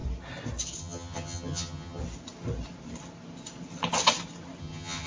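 Knife cutting along a fish's backbone on a plastic chopping board: faint, irregular ticks and scrapes, with a louder tap about three and a half seconds in.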